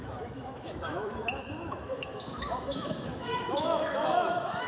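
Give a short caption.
Youth basketball game in a gym: a ball bouncing on the hardwood, sneakers squeaking, and indistinct shouts from players, coaches and spectators, all echoing in the hall.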